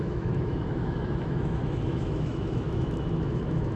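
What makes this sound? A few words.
towboat engine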